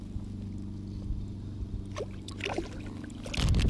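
Steady low mechanical hum, like a motor running at a distance, with a few faint clicks. About three and a half seconds in, a loud rushing noise cuts in and stays to the end.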